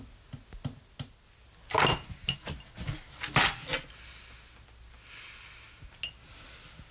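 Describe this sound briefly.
Objects knocking and clinking: a string of light knocks.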